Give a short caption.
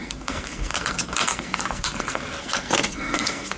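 Irregular light clicks, taps and rustles of product packaging being handled: a rigid box, its tissue paper, and a cardboard shipping box.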